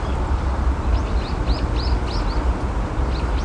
Soundscapes > Nature
Soyu Ji Temple Cemetary - Takayama, Japan
Ambience recording of Soyu Ji Temple cemetary in Takayama, Japan. 16/1/25
ambience, birdsong, cemetary, japan, peaceful